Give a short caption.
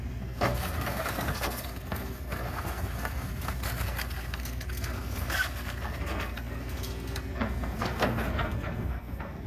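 An excavator's diesel engine runs steadily under repeated crunching, cracking and clattering as its bucket smashes and tears apart a scrap motorhome's wood framing and sheet-metal body.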